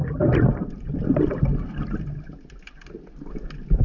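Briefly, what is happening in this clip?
Underwater water noise picked up by a diver's camera: gurgling bubbles and water movement, with irregular short clicks and brief blips.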